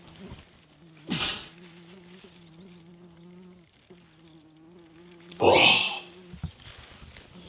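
Bees buzzing close to the microphone in a steady low drone, which breaks off briefly about four seconds in. Two loud rustles of plants being handled, about a second in and near six seconds.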